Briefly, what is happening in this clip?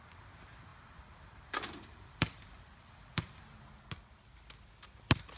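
Basketball bouncing on a concrete driveway: about a dozen sharp, irregularly spaced bounces, with a couple of longer, noisier hits among them.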